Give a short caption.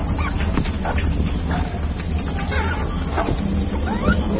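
Newborn puppies giving a few short, high, rising squeaks, over a steady high-pitched chirring of insects.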